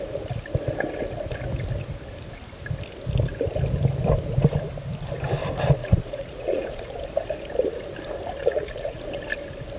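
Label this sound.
underwater water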